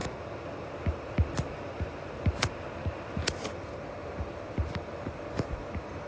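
Stylus tip tapping and clicking on a tablet's glass screen while handwriting digits: irregular light clicks, one to three a second, over a faint steady hum.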